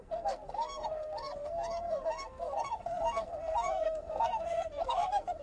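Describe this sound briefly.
Birds calling.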